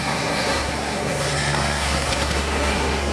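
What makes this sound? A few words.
tractor engine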